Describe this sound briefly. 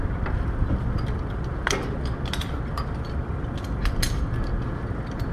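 Wind buffeting a body-worn camera's microphone in a steady deep rumble, with scattered sharp clicks of harness and rigging hardware.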